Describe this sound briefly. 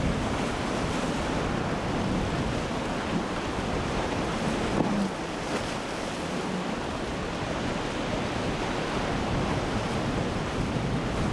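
Rough surf breaking and rushing steadily, with wind buffeting the microphone.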